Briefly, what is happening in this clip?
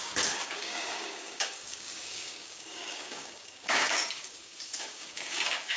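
Artificial pine garland being handled and draped, its plastic branches rustling and crackling in irregular bursts, with scattered clicks and knocks.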